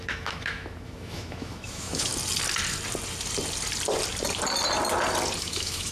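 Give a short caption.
A few light clicks and knocks.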